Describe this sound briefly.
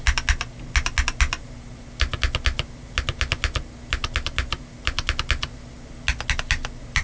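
Typing on a TKC Portico68 BL mechanical keyboard with Tecsee Eminence linear switches, slightly factory-lubed, and GJ Nautilus Cherry-profile keycaps.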